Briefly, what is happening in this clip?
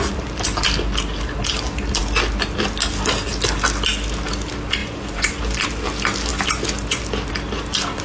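Close-miked chewing and biting on braised pork ribs: wet mouth smacks and many short clicks as meat is bitten and chewed off the bone.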